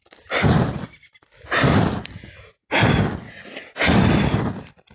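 Four loud puffs of rushing air buffeting the microphone, about a second apart.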